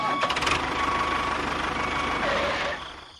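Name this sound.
tractor engine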